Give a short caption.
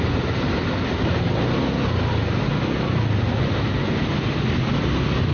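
Steady traffic noise from engines running close by: truck engines and a motorcycle creeping between them in stop-and-go traffic, with faint engine tones wavering up and down.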